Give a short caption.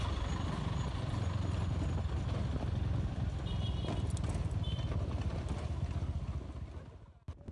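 Motorcycle ride heard from the rider's own camera: engine running with steady, loud, low road and wind noise.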